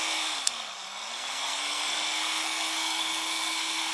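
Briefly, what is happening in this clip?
Resanta FE-2000EKD heat gun running: a steady fan-motor whine over the rush of air.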